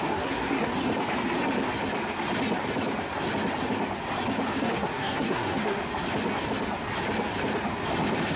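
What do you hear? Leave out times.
Diesel locomotive approaching, its low engine rumble growing steadily louder.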